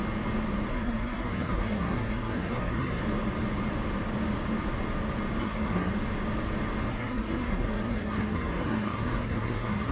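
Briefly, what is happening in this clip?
Inside the cabin of a Boeing 777-300ER taxiing, beside its GE90-115B engine running at idle. A steady hum with a low rumble from the aircraft rolling along the taxiway, unchanging throughout.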